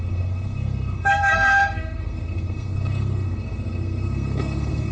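An off-road 4x4's engine running with a steady low drone as it drives through mud, with a car horn giving a quick burst of about three beeps about a second in, lasting under a second.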